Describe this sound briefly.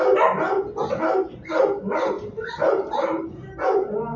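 Kennelled shelter dogs barking over and over, many barks in quick succession.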